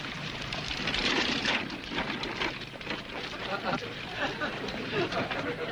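Soft, indistinct voices over the constant crackling hiss of an old television soundtrack.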